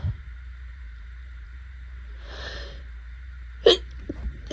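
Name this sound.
sneeze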